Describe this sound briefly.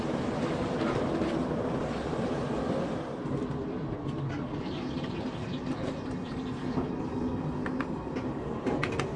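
Steady rushing noise of a busy kitchen: boiling water over burners, with splashing, wet food sliding and metal utensils clinking now and then.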